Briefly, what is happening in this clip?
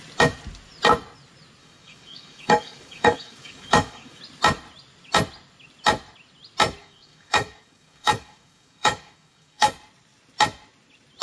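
Steady chopping.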